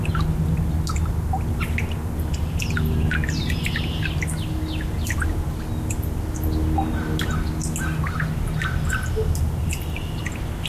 free use
tea garden recording H6 Zoom stereo